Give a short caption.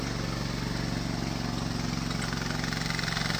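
The engine of a patpat two-wheel tractor running steadily as it pulls its trailer.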